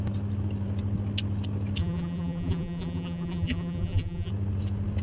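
Mukbang-style eating sounds: scattered small clicks of chewing and slurping noodles, with forks touching plates, over a steady low hum.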